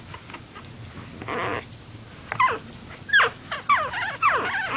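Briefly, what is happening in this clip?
Three-week-old puppies play-fighting: short high-pitched whimpers and yelps, many falling in pitch, with a few rougher, grumbling cries. They come in clusters.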